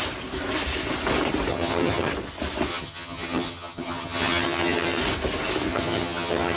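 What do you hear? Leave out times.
Handling noise: a nylon carry bag rustling and scraping as it is worked up off a folded pop-up canopy's frame, with occasional short knocks.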